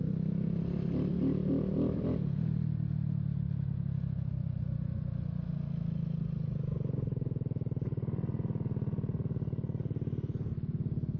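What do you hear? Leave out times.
Small 125cc single-cylinder mini motorcycle engine running while riding, its pitch climbing and dropping again and again as it accelerates and eases off through the gears. Wind noise rushes on the microphone.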